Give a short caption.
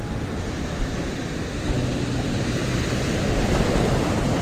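Ocean surf breaking and foamy backwash rushing around the shallows, with wind buffeting the microphone.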